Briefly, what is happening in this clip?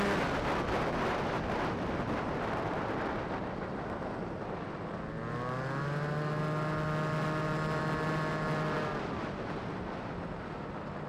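Indy Trail snowmobile's Rotax 503 two-stroke engine running at speed, its pitch climbing several times as it picks up speed and holding steady in between.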